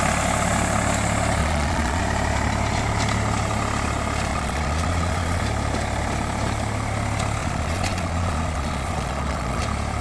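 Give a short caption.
Eicher 485 tractor's three-cylinder diesel engine running steadily under load, turning a rotavator to puddle a wet paddy field.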